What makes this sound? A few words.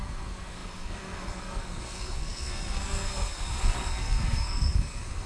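aircraft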